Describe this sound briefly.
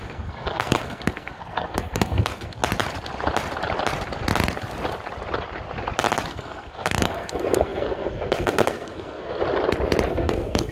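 China Red High Kick 144-shot fireworks cake firing: a long irregular run of launch thumps and shell bursts.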